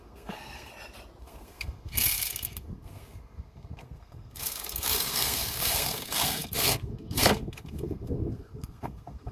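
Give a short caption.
A hand tool working a car battery terminal clamp as the battery is reconnected and tightened: irregular metallic clicks and scrapes.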